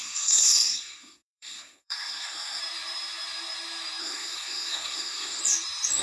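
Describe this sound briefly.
Cordless drill running a twist bit into a wooden frame.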